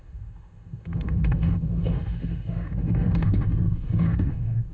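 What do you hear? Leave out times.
Water sloshing and splashing around a Trak folding kayak as it rocks while the paddler leans out and braces on an orange paddle float.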